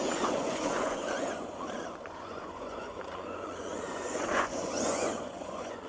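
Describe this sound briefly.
Traxxas Slash 2WD VXL radio-controlled truck drifting on loose gravel: its motor revving up and down with the throttle while the tyres scrabble and slide over the stones.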